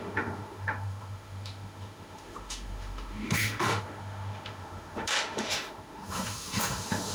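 Scattered clicks and knocks of a standing fan's plastic guard being handled and worked loose, the loudest a pair of sharp clicks about three and a half seconds in.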